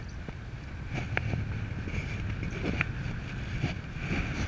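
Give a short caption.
Wind buffeting the camera microphone during paraglider flight: a steady low rumble of rushing air, broken by scattered sharp clicks and taps.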